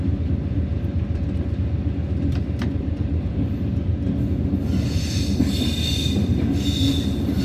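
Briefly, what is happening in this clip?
BB 60000 diesel-hydraulic locomotive running steadily under way, its engine a constant low drone heard from the cab.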